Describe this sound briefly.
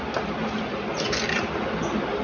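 Plastic spoon stirring raw chicken pieces in a yogurt marinade in an enamel bowl.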